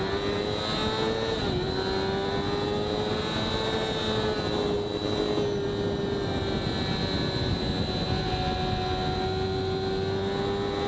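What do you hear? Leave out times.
2013 Kawasaki ZX-6R's inline-four through a Hindle full exhaust, heard onboard at speed with wind rush.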